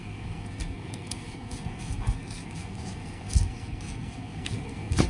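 Irregular light clicks and taps of kitchen utensils on hard surfaces, with a duller knock a little past the middle and another near the end.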